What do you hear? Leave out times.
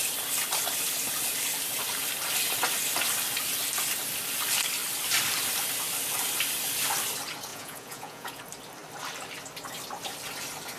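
Water running from a kitchen spray hose onto a wooden cutting board as it is scrubbed with a cloth, with scattered small splashes and knocks.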